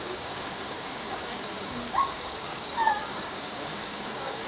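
A steady rushing hiss of background noise, with two short high chirps about two and three seconds in.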